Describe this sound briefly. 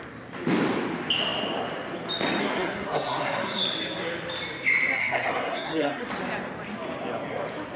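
Table tennis ball being hit back and forth, with many short sharp pings off the paddles and table, and voices talking in the background.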